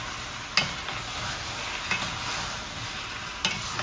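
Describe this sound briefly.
Chicken and vegetables sizzling steadily in a hot, oil-free stainless steel pot while being stirred with a wooden spoon.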